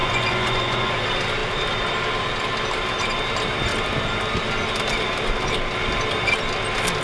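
Inside a tractor cab while cutting hay with a New Holland 316 discbine: the steady drone of the engine and mower drive with a constant whine, and small rattles and ticks from the cab on rough ground.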